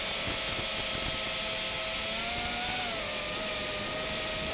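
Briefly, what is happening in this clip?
Brushless motors and propellers of an Eachine Racer 250 quadcopter whining steadily under heavy hiss, as picked up by the onboard analog video link's audio.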